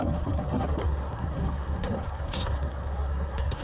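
Scattered light clicks and taps from a metal brake line being worked by hand among engine-bay parts, over a steady low hum. The sharpest tap comes about two and a half seconds in.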